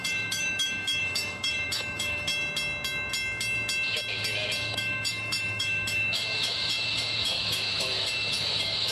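Mechanical railroad crossing bells ringing in rapid, even strokes, about four to five a second, over the low steady running of a CSX GP40-2 diesel locomotive approaching the crossing.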